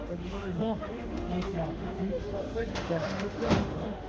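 People talking and chattering close by, with one short sharp knock a little before the end.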